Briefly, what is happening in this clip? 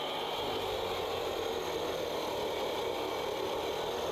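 Handheld electric concrete saw running steadily, its blade grinding a wet cut through old, fairly thick concrete floor.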